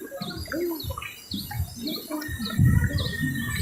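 A bird faintly repeats a short, high chirp over and over, about two to three times a second. A few soft low knocks come through around three seconds in.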